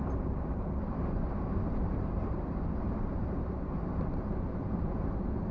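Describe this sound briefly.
Steady road noise heard from inside a moving vehicle's cabin: the engine running at cruising speed with a low hum, and tyres rolling on asphalt.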